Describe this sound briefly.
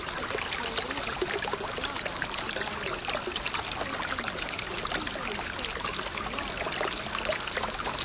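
Steady, even sound of running water like a flowing stream, unchanging throughout, serving as the background bed of a subliminal-affirmation audio track.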